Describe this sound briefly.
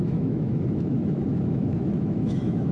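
Steady cabin noise of a Boeing 777-300ER in cruise: a deep, even rush of engines and airflow, with a few faint rustles of paper and food wrappers over it.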